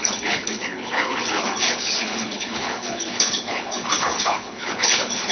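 Two dogs play-fighting: scuffling with short dog vocal noises, and two sharp knocks a little past the middle.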